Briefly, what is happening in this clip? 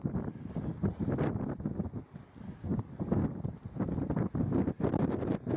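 Wind buffeting the microphone.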